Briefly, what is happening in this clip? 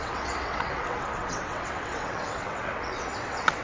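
Outdoor ambience.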